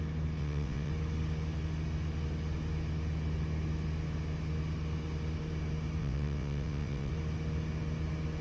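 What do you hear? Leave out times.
Steady drone of a 1961 Piper PA-22 Colt's four-cylinder Lycoming engine and propeller in flight, heard from inside the cabin.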